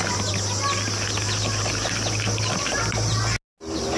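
Plastic spoon stirring a runny ube mixture in a bowl, with birds chirping in the background over a steady low hum. A single sharp click comes about three seconds in, and the sound drops out briefly near the end.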